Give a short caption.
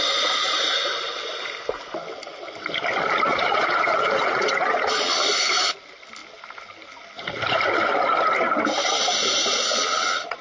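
Scuba diver breathing through a regulator underwater.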